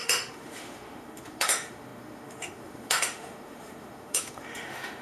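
Metal utensil clinking against a stainless steel mixing bowl: a quick run of about four clinks at the start, then single clinks about every second and a half.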